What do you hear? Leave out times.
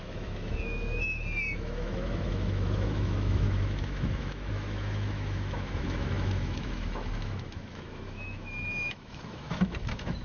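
Series Land Rover engine pulling the short-wheelbase 4x4 across a grassy off-road slope, its revs stepping up and down.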